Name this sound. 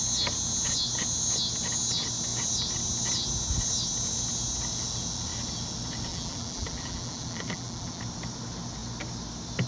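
insects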